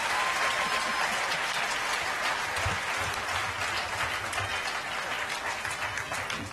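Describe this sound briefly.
Concert audience applauding a band-member introduction, the clapping slowly dying away.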